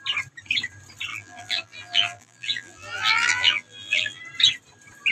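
Budgerigars chirping: short sharp calls about twice a second, with a longer warbling chatter about three seconds in.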